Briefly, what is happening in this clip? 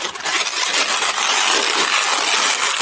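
Inflated 260 latex modelling balloons rubbing against each other and against the hands as the petals of a balloon tulip are pressed and tucked into shape. The result is a dense, continuous rubbing noise full of short scrapes.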